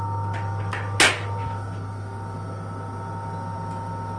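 Steady low hum of an M7 electric railcar, heard from inside its restroom, with one sharp knock about a second in.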